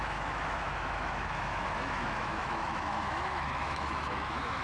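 Jet engine noise carrying across an airport: a steady rushing roar that swells a little about three seconds in and eases toward the end.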